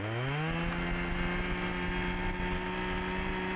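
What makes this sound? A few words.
brush cutter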